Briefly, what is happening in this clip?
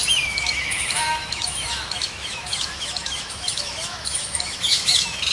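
Birds chirping and calling in the trees.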